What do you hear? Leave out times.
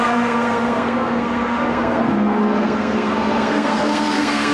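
British Touring Car Championship (BTCC) touring car engine running at high revs on the circuit, loud and continuous. Its pitch climbs and drops repeatedly as the car accelerates through the gears and lifts for corners.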